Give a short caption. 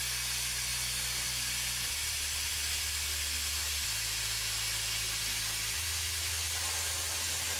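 PlasmaCAM CNC plasma torch cutting metal plate: a steady hiss of the arc and cutting air.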